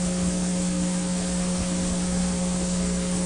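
Steady electrical hum with a constant background hiss, unchanging throughout, with no hoofbeats or other events standing out.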